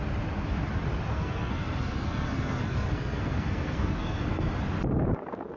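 Wind buffeting the microphone outdoors: a steady, rough low rumble that drops suddenly to a quieter hiss about five seconds in.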